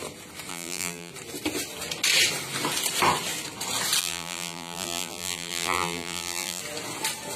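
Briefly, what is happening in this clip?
Plastic packing wrap crinkling and tearing as it is cut and pulled off a sword's hilt, with irregular sharp clicks and clinks of metal fittings knocking together.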